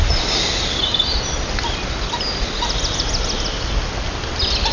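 Outdoor ambience: faint birdsong, scattered high chirps and a short trill about three seconds in, over a low steady rumble.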